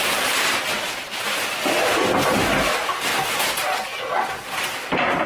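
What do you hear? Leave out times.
Rustling and crinkling of foam packing sheet as wooden flat-pack furniture panels are pulled from a cardboard box.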